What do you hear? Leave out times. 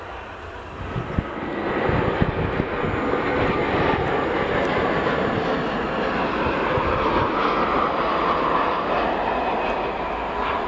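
Airbus A320-family jet airliners' engines on landing: a continuous loud jet rush with low rumble and a falling whine.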